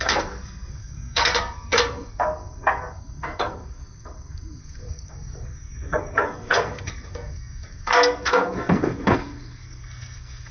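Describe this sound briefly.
Scattered clicks and knocks as the Woodland Mills HM126 band sawmill head is strapped down and moved along its rails by hand.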